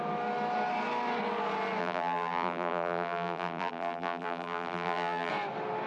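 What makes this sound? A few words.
race car engine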